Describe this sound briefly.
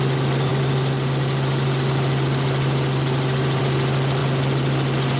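Helicopter in flight, its engine and rotors heard from inside the cabin as a loud, steady drone with a strong low hum.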